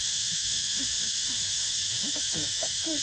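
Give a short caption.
Steady, loud, high-pitched drone of an insect chorus, with faint low voices underneath.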